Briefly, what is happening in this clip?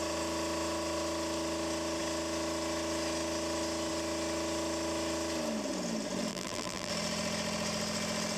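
Mitsubishi K3D three-cylinder diesel engine running out of its vehicle.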